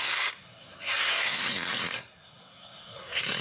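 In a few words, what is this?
power tool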